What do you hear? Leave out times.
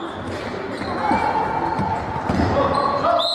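Basketball bouncing on a gym floor in a large echoing hall.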